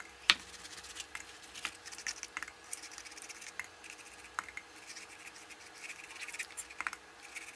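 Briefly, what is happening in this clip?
Paintbrush scrubbing and dabbing varathane over a rough, hardened sawdust-and-wood-glue hat block: soft scratching with irregular sharp ticks and crackles throughout.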